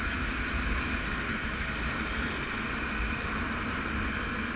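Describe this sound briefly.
Vintage motorcycle engine running steadily under way, heard from on board the bike, with wind rumbling on the microphone.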